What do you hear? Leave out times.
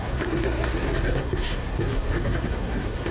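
Broad-nib Kaweco Sport fountain pen writing on paper: faint, irregular scratching of the steel nib in short strokes. The slight feedback comes from the textured desk under the paper, which is normal.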